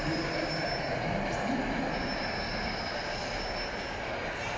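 G-scale model train running on its garden-railway track. A thin, steady, high squeal sits over the running noise at the start and comes back for about two seconds in the middle.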